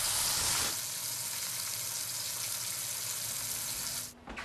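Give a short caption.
Pork tenderloin searing in a little olive oil in a frying pan, sizzling steadily. It is being sealed so it browns outside and stays raw inside.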